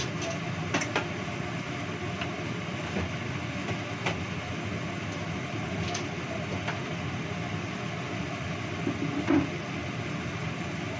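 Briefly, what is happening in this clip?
Soup boiling in a covered stainless wok on a gas stove: a steady low rumble.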